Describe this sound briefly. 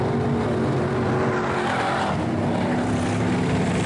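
Big-engined mud trucks revving hard as they plow through a mud bog pit.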